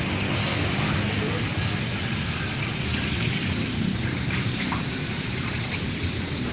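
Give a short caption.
Steady high-pitched insect drone, unbroken throughout, over a faint hiss.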